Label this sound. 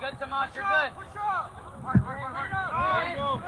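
shouting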